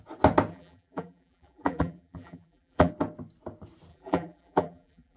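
A hand kneading very soft milk yeast dough in a ceramic bowl: irregular dull thuds and rubbing as the dough is pressed and turned, about one or two a second.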